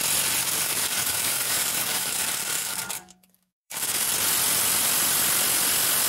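Bauer electric impact wrench (1,050 ft-lb) hammering on the rust-seized rear axle nut of a BMW E61. There are two long, loud bursts of rapid impacts; the first winds down a little after two and a half seconds in, and after a short pause the second starts.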